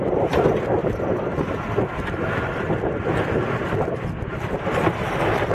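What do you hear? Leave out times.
Open jeep driving over a rough dirt trail: its engine running under heavy wind buffeting on the microphone.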